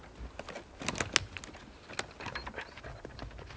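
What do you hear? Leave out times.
Dry twigs and small branches snapping and brushing against a coat as someone pushes through dense conifer undergrowth.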